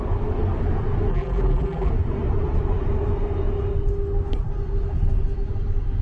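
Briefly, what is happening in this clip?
Electric suburban train heard from inside the carriage as it runs along the track.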